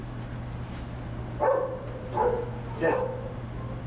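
A dog barking twice, about one and a half seconds in and again about a second later, over a steady low hum.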